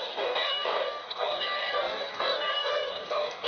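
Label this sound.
model train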